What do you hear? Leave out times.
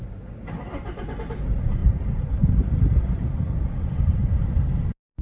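Vehicle engine idling with a steady low rumble.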